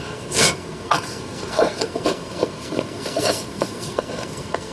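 Light handling sounds as a barometer's metal dial and movement are fitted into its wooden case: scattered small clicks, taps and rubbing, with one sharp click about a second in the loudest.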